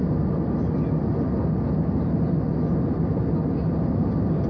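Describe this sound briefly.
Steady jet airliner cabin noise heard at a window seat in flight: the drone of the engines and the rush of air over the fuselage, with a constant low hum.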